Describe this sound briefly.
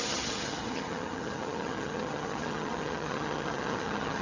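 R42 subway train standing with its doors open, its onboard equipment humming steadily.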